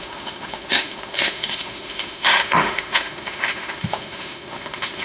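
Egg frying in oil in a stainless steel camp frying pan, crackling and popping irregularly, with one sharp click about two and a half seconds in.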